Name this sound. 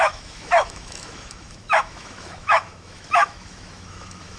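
dog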